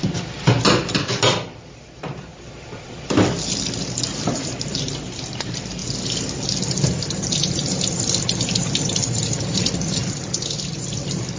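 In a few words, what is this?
water tap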